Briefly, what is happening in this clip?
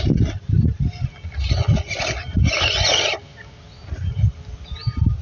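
MN99S 1/12-scale RC crawler climbing over a log: its small 260 brushed motor and gears whirring in short bursts, tyres scrabbling on bark and dirt, and the wheels and chassis knocking against the wood.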